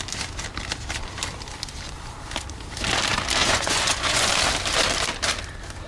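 Clear plastic zipper bag crinkling as gloved hands work it open and pull the contents out. The crinkling grows denser and louder in the second half.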